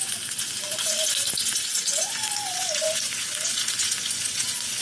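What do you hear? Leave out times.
Garlic and onion slices frying in hot oil in a kadai: a steady sizzle.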